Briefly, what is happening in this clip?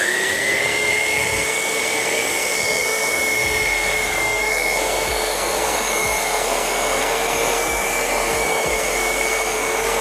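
Evotools One Epto 18V cordless wet-dry vacuum spinning up.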